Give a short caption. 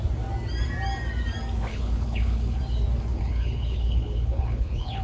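Several birds chirping and calling together.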